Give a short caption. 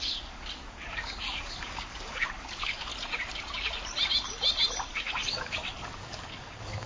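Small birds chirping in quick bursts of rapid, high notes, over a faint background hiss.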